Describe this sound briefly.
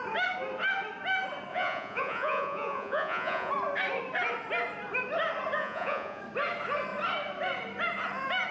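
A group of dogs barking, yelping and howling together, several voices overlapping.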